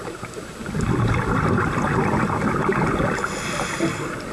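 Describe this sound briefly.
A scuba diver breathing through a regulator underwater.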